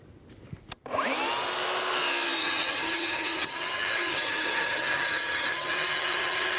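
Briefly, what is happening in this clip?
Festool HKC 55 EB 18 V cordless circular saw making a plunge cut into a board along its guide rail: a click.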